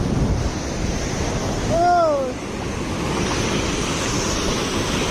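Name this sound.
ocean waves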